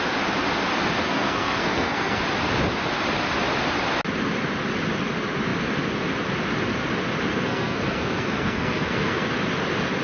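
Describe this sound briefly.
Steady rush of the swollen River Irwell in flood, fast brown water running high, with wind blowing on the microphone. The rushing changes in character a few times across the stretch.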